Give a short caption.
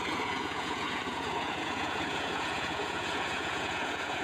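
Small engine-driven portable corn sheller running steadily as it shells dry corn cobs, a fast, even engine beat under a continuous mechanical rattle.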